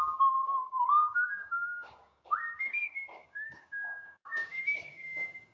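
A whistled tune: single clear notes held briefly, stepping up and down with short slides between them, with a few faint clicks in the gaps.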